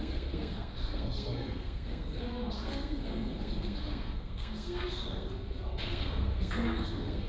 In the lobby of the train station